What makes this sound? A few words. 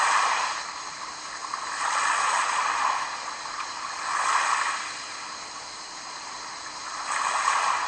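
sea waves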